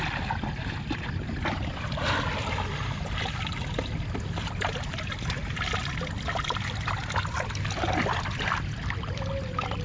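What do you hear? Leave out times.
Shallow water trickling and flowing steadily through a sandbagged gap in a flooded rice-paddy bund.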